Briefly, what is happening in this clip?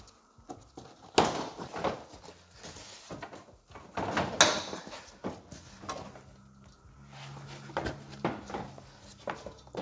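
Irregular hard plastic clicks, knocks and clatter as a BMW X5's rear bumper cover is handled and pulled free of its clips.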